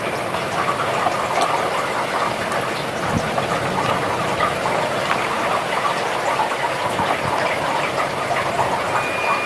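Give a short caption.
Steady thunderstorm rain falling, with many individual drops ticking on nearby surfaces.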